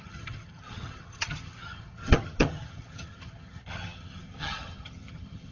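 Knocks and clunks of gear being handled in a pickup truck bed, with two sharp knocks about two seconds in, over a low steady rumble.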